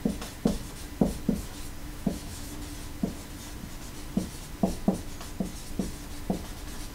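Dry-erase marker writing on a whiteboard: about a dozen short, irregular strokes as letters are drawn, faint.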